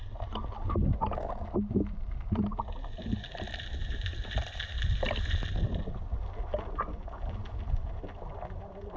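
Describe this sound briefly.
Steady low rumble of wind and sea on a small fishing boat.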